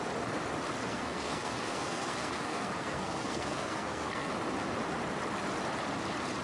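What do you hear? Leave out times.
Steady rush of choppy, fast-flowing river water lapping against the riverfront wall.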